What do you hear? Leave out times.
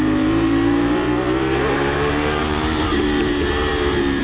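CFMoto 450SR's parallel-twin engine running hard on the move, heard from the rider's seat. Its pitch climbs and falls back several times as the bike speeds up.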